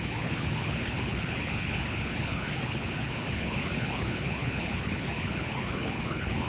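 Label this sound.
siren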